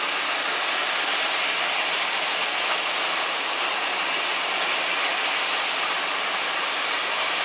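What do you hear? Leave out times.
Ice-loading machine running as crushed ice pours into it from a tipping dump truck for loading onto a fishing boat.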